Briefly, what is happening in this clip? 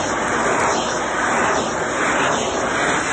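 Shark vacuum cleaner running on carpet, its nozzle swept back and forth.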